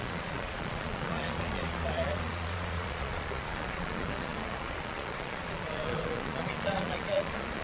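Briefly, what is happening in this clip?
Steady rush of flowing stream water.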